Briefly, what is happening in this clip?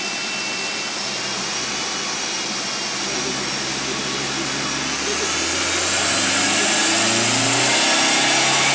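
Mitsubishi Lancer Evolution VI RS's turbocharged inline-four run on a chassis dyno. The revs climb from idle.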